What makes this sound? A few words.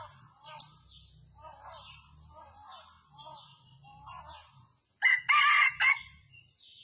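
junglefowl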